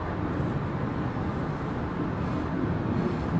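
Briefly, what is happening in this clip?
Sydney Trains Tangara electric train running along the track, heard from inside its guard's cab: a steady rumble.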